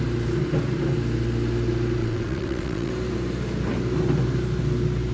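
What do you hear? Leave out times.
Long-reach excavator's diesel engine running steadily.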